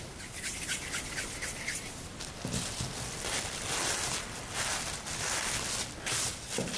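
Plastic cling film being handled: soft rustling and crinkling as the sheet is lifted and spread out by hand, with a few sharper crackles in the last couple of seconds.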